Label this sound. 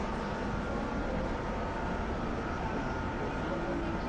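train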